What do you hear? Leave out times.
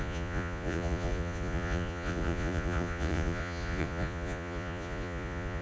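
Computer keyboard keystrokes, irregular clicking taps as keys are pressed.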